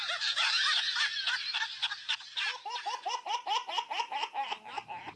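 Loud, hearty laughter, dense at first, then a fast run of 'ha-ha-ha' pulses, about five a second, that cuts off suddenly near the end.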